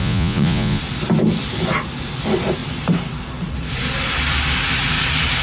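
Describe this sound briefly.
Wooden spatula scraping and stirring a dry semolina laddo mixture in a nonstick pan, a few short scrapes and knocks.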